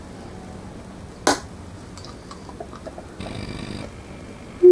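A paper till receipt being handled in a quiet room: one sharp click about one and a half seconds in, then a few faint ticks and a soft rustle. Near the end a woman hums a short 'mm-hm' as she reads.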